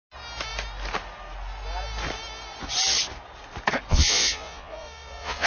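A fly buzzing, its high pitch wavering as it circles, starting after a brief silence. Three short rushing swishes cut through it, a couple of them ending in a thud.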